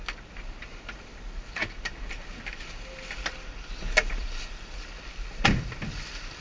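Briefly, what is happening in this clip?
Onboard sounds of a Lightning sailboat: steady water and wind noise with scattered clicks and knocks from the boat's fittings.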